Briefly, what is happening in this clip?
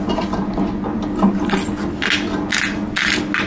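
White pepper being ground into the pot by hand.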